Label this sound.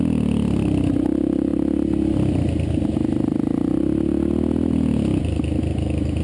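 dirt bike engine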